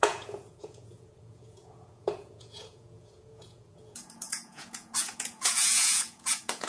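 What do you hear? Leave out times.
Hands handling scooter parts and tools: a string of sharp clicks, clinks and knocks of metal and plastic parts.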